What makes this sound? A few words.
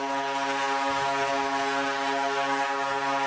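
ship horn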